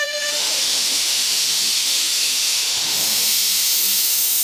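Small narrow-gauge steam locomotive letting off steam: a steady hiss that starts just after a very short pitched sound at the start, and grows brighter about three seconds in.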